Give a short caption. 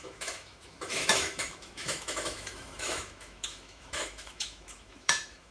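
Metal spoon and fork scraping and clinking against ceramic plates during a meal.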